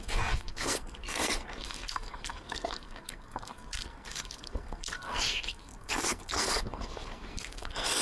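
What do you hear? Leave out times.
Close-miked mouth sounds of someone eating braised pork with its skin on: biting into it, tearing meat off the piece, and chewing with irregular wet smacks and clicks.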